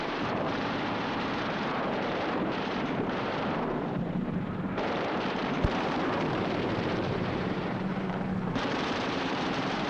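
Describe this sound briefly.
Piston-engined fighter aircraft running on a film soundtrack.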